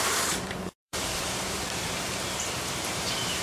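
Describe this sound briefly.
Outdoor ambience: a steady hiss with faint, scattered short high chirps.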